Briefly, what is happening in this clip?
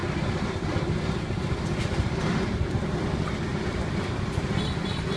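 Steady low rumble of background noise.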